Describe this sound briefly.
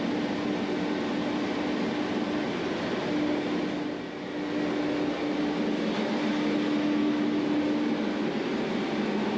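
Workshop machinery running with a steady drone and a constant hum that drops out briefly a couple of times.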